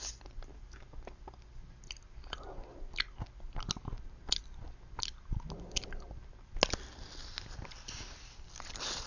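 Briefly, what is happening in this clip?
Close-miked eating sounds: a plastic spoon scooping ice cream from a paper cup, and the wet smacks and clicks of the mouth eating it, coming irregularly.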